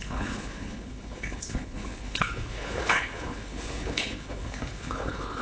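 Mouth sounds of someone tasting a mouthful of bourbon: a few short, wet lip smacks and tongue clicks, about a second apart.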